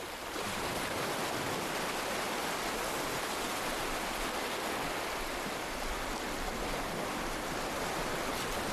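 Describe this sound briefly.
Small waves breaking and washing up a sandy beach.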